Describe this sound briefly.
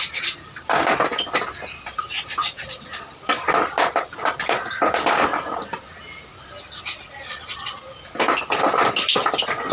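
Hands sloshing and rubbing slate pencil sticks in a basin of water while washing them.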